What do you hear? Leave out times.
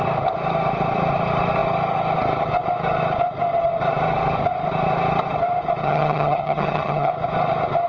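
Quarter midget's Honda single-cylinder four-stroke engine running flat out at steady high revs, its pitch barely changing through the laps, with the engines of the cars close ahead mixed in.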